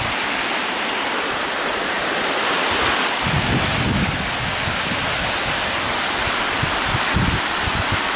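Small mountain waterfall: creek water rushing and splashing steadily down over rock. From about three seconds in, wind buffets the microphone with irregular low rumbles.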